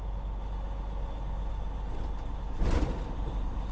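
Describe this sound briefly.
Freightliner Cascadia semi truck heard from inside the cab while driving at low town speed: a steady low engine drone and road rumble.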